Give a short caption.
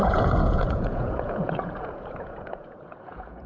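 Muffled water sloshing and bubbling, heard from underwater, with scattered sharp clicks.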